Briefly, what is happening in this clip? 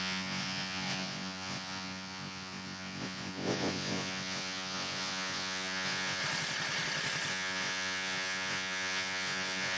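Quad (ATV) engine revving up and down over and over, loud and close from on board.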